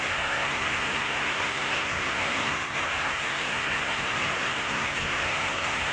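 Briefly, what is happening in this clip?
Heavy rain pouring down in a steady hiss.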